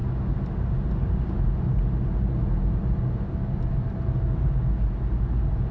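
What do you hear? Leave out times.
Steady road noise of a car driving at highway speed, about 60 mph, heard from inside the cabin: tyre rumble and engine drone.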